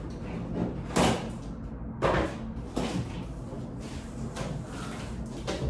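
A large cardboard shipping box being opened: the flaps are pulled apart with scraping and rustling cardboard and a few sharp knocks, the loudest about a second in.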